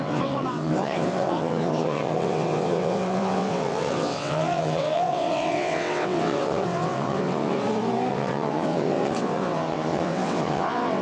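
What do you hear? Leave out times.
Several autocross cars racing on a dirt track, their engines rising and falling in pitch as they accelerate and shift, several engines heard at once.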